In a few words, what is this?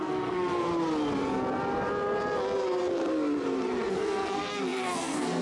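motorcycle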